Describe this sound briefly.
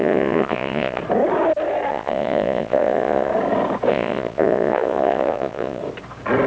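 Two grizzly bears fighting, growling continuously in rough, uneven bursts.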